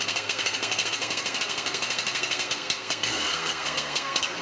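A 1976 Piaggio Ape 400R's 175 cc engine running with an even, rapid beat, then revving up about three seconds in.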